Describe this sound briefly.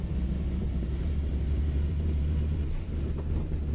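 LiAZ-5292.22 city bus's diesel engine running under way, heard from inside the passenger cabin as a loud low drone that shifts in pitch as the bus speeds up and changes gear.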